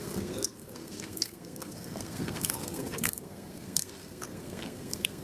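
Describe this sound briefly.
A person chewing and biting food, with scattered small crunches and clicks.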